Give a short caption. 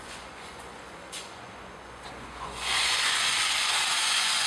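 A long-handled drywall taping tool scraping along a plasterboard ceiling joint through wet joint compound, in two hissing strokes.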